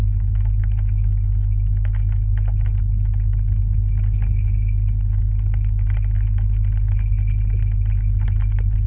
Užpaliai, Lithuania, watertower
metallic waterrower, still working. geophone and contact microphones
Utenos apskritis, Lietuva, January 2021